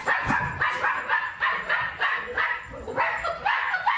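A small puppy yipping over and over, about three short yips a second.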